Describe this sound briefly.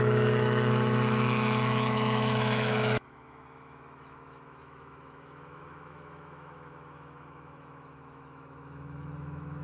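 Buckeye powered parachute's engine and pusher propeller running steadily as the craft passes close overhead.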